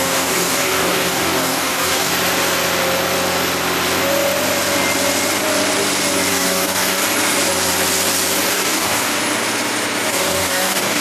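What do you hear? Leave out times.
Caterpillar 385C LME excavator's diesel engine running under working load, its pitch dipping and recovering again and again as the hydraulics swing, dump and raise the boom.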